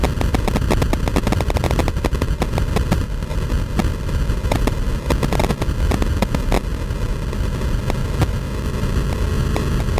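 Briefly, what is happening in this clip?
Heavily distorted, crackling wind and road noise on a camera mounted under a moving 4x4 truck, loud and steady throughout.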